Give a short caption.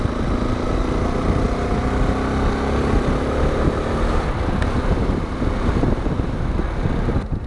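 Italika motorcycle engine running while riding, with wind noise rushing over the microphone.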